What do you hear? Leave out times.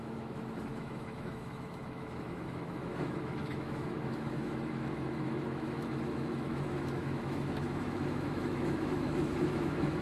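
Nissan Diesel KL-UA452KAN city bus running along, its diesel engine note shifting in pitch as it drives.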